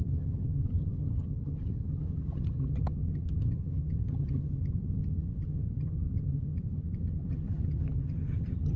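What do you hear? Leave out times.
Car driving, heard from inside the cabin.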